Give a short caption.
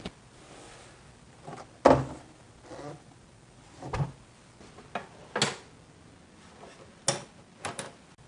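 A router bit's shank rubbing as it is pushed into a foam insert.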